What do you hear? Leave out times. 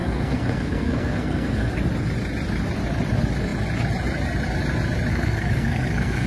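A motor vehicle engine idling steadily close by.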